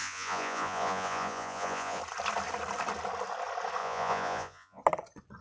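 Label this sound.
pouring water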